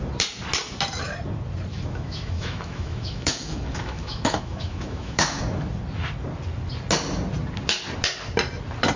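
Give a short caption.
Hand hammer striking a red-hot leaf-spring steel machete blade on a steel post anvil.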